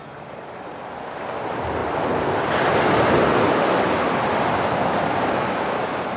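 Ocean surf: one long wash of waves that swells from about half a second in, peaks in the middle and slowly fades away.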